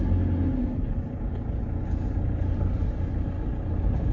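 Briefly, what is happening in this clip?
Steady low rumble of a car's engine and tyres, heard from inside the cabin while driving slowly over a rough, broken dirt road.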